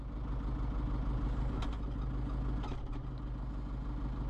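A John Deere 4.5 L PowerTech diesel tractor engine running steadily, heard from inside the cab. Its sound builds over the first second as the hydraulics lift the 553 front loader.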